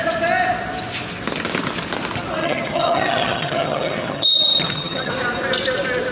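Players' voices calling out and a few ball thuds on the hard court. Then, about four and a half seconds in, a referee's whistle gives one steady, shrill blast of about a second and a half.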